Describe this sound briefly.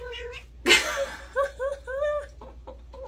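Domestic cat meowing as its paws are booped.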